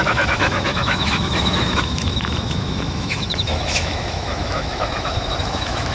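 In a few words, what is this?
dog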